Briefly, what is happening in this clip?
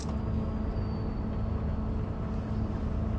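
Fishing reel being cranked with a small skate on the line, its gears clicking, over a steady low hum. Five short bursts of hiss come and go.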